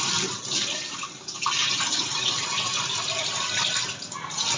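Steady rushing of running water, cutting in suddenly right at the start.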